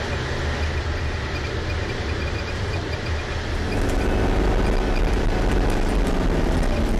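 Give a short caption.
Nissan Patrol 4WD's engine pulling up a steep dirt climb, its revs dipping and recovering several times.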